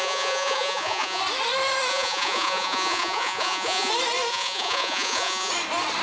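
Several nitro-powered radio-controlled cars' small two-stroke glow engines revving up and down over one another. Their pitches keep rising and falling without a break as the cars race and brake round the track.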